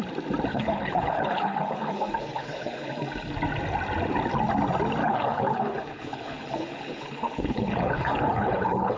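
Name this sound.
scuba bubbles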